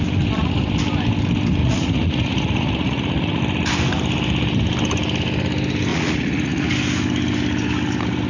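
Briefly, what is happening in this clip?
A small engine runs steadily throughout.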